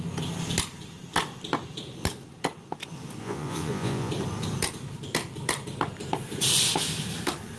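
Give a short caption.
A meat cleaver chopping goat meat and bone on a wooden log chopping block, in a series of sharp, irregular chops.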